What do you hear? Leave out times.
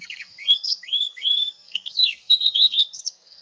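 A young mule canary singing.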